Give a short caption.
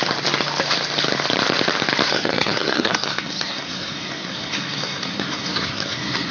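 Rain pattering hard.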